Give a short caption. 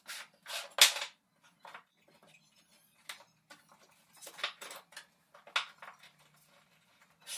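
Steel bar clamps and pine frame pieces being handled on a wooden workbench: irregular clicks, knocks and metallic clatter as the clamps are laid across the frame and their jaws slid and tightened.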